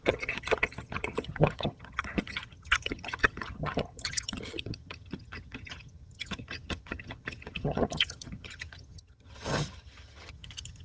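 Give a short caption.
Close-miked eating sounds of bacon cream pasta: wet chewing and mouth clicks, with noodles being slurped in.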